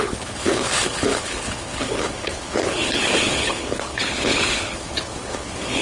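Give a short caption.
A person biting into a fried chicken wing and chewing it.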